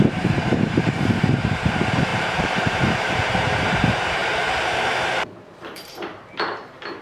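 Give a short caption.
Gas torch flame rushing steadily while it heats a small piece of metal on soldering bricks to a red glow.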